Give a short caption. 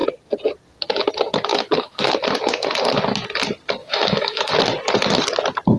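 Crinkling and rustling of a shiny plastic packet of banslochan as it is handled and opened, in irregular bursts with short pauses between them.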